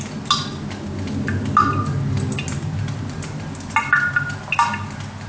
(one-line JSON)
{"title": "Chapel of the Chimes, Oakland, CA, USA - Chapel of the Chimes Fountain", "date": "2016-01-10 03:15:00", "description": "Recorded with a pair of DPA 4060s and a Marantz PMD661", "latitude": "37.83", "longitude": "-122.25", "altitude": "51", "timezone": "America/Los_Angeles"}